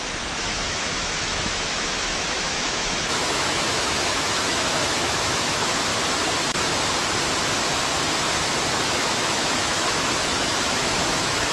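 Waterfall: a steady, loud rush of falling water that cuts off suddenly near the end, leaving only a faint, quiet outdoor background.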